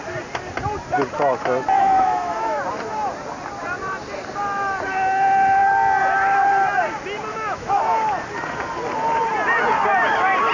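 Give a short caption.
Spectators' voices calling out and cheering, none of it clear enough to make out words.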